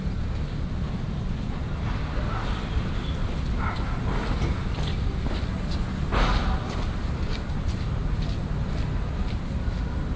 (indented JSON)
{
  "title": "普慶公園, Zhongli Dist., Taoyuan City - in the Park",
  "date": "2017-11-29 09:09:00",
  "description": "in the Park, Traffic sound, Birds and Dog, The plane passed by, Binaural recordings, Sony PCM D100+ Soundman OKM II",
  "latitude": "24.95",
  "longitude": "121.25",
  "altitude": "153",
  "timezone": "Asia/Taipei"
}